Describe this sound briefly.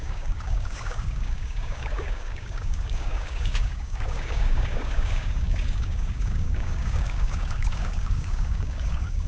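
Water splashing and sloshing in the shallows as a person wades and works a landing net, with irregular splashes over a steady low rumble.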